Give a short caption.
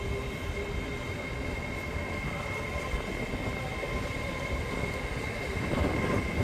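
LNER Azuma train running along the line beside the platform.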